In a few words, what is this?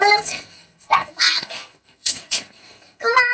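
child singing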